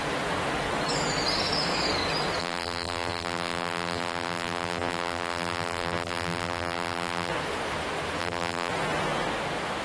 Swallow sounds, In the Viaduct below, The sound of water streams
Zoom H2n MS+ XY